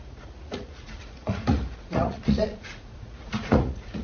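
A few short, low voice sounds, with light knocks on a wooden platform as a puppy shifts its paws on it.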